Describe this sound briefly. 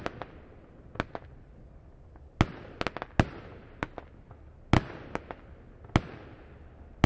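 Firework battery (cake) firing shot after shot.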